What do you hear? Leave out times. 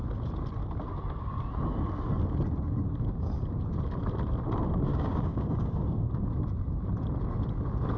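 Wind rushing over the microphone and the tyres of an Orbea Wild FS H25 electric mountain bike rolling over a leaf-covered dirt trail.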